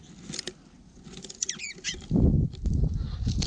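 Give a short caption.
Small birds feeding at a platform seed feeder.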